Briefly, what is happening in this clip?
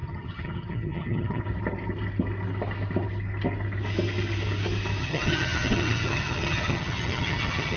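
Cordless drill spinning a potato on its bit while the peel is shaved off. It runs in several bursts with short stops between, and its motor pitch rises and falls as it speeds up and slows down.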